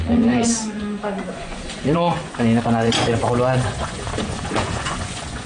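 A large pot of soup boiling hard on a gas stove, a steady bubbling hiss, with a man's voice breaking in a few times.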